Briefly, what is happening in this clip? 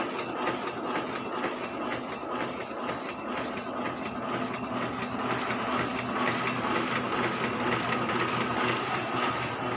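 Heidelberg GTO sheet-fed offset printing press running, its feeder and cylinders making a steady, even mechanical clatter over a constant hum.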